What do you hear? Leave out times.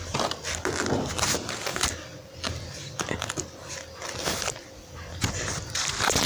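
Crinkling, rubbing and scraping of faux-leather upholstery and fabric as a phone is worked into the gap of a piece of furniture.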